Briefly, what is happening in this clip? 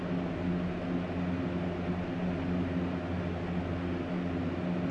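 Electric fan running steadily at a strong setting: an even whir of moving air over a low, steady motor hum.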